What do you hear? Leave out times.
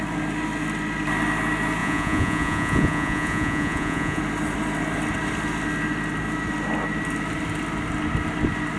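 New Holland four-wheel-drive compact tractor's diesel engine running steadily while dragging a chain harrow, with a few short knocks now and then.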